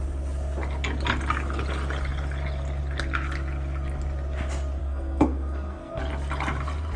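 Hot coffee poured from a glass carafe over ice cubes into mugs, the stream splashing, with a few sharp clinks of ice and glass against the mugs. A steady low hum runs underneath.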